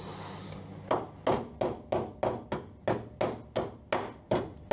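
Hammer striking the steel sill panel of a car in steady blows, about three a second and roughly a dozen in all, each sharp and metallic with a short ring. The blows begin about a second in, after a brief steady hiss.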